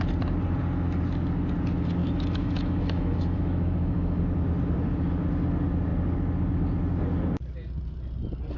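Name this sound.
boat engine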